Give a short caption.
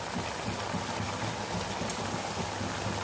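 Kinema (fermented soybean) gravy bubbling and sizzling in a pan, with a spatula stirring and knocking against the pan a few times.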